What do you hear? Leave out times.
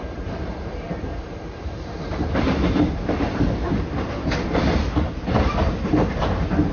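Korail 311000-series electric multiple unit, a Toshiba GTO-VVVF train, running, heard from inside the passenger car: a steady low rumble with irregular knocks from the wheels on the track.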